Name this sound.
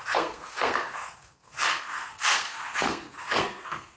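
ceiling scraper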